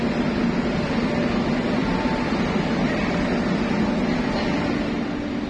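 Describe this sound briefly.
Steady loud drone of ship's machinery in an enclosed ferry vehicle deck.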